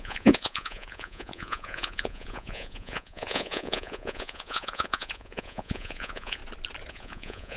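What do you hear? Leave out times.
Close-miked eating of pani puri: crisp hollow puri shells cracked open and crunched, with chewing between bites, heard as a steady run of sharp crackles and clicks.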